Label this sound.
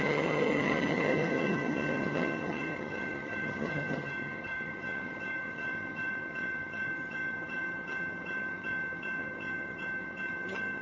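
passenger train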